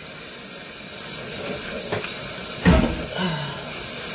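Eggs frying in a covered nonstick pan, sizzling with a steady high hiss. A single sharp knock about three seconds in.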